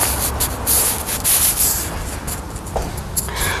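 Short bursts of rustling and rubbing, most of them in the first two seconds and quieter after that: the handheld phone being handled and brushed while it is carried through the rooms. A faint steady low hum runs underneath.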